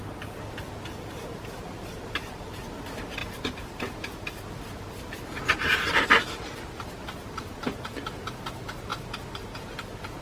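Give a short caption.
Paintbrush brushing and dabbing wood finish onto a small wooden board.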